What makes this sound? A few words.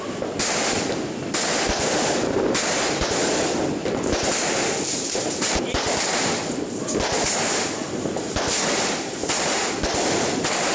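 fireworks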